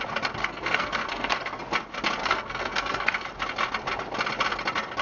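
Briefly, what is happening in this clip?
Wooden roller coaster train climbing the chain lift hill: a steady, dense clatter of rapid clicks and rattling from the lift chain and the train's anti-rollback dogs.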